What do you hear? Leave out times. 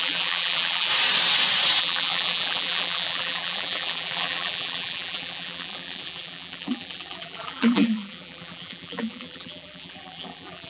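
Hot wok of river shrimp hissing and steaming as water is poured in from a bottle.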